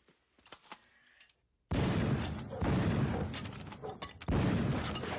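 Shotgun blasts tearing through a wooden wall, with wood splintering. The first blast comes suddenly about one and a half seconds in, followed by two more about a second and two and a half seconds later.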